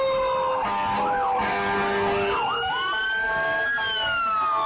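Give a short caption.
Several fire engine sirens sounding at once as the trucks pass, overlapping slow wails that sweep up and down in pitch.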